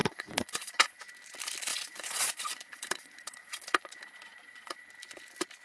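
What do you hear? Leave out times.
Paper being handled: a large manila envelope and the pages of a ring binder of plans rustling and sliding, with scattered small clicks and knocks.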